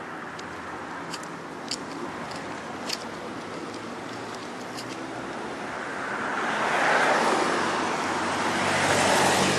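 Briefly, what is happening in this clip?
Road traffic: a steady hiss of tyre and engine noise.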